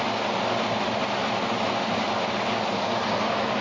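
Large spindle log debarker running with a big log clamped between its spindles, giving a loud, steady, dense mechanical noise.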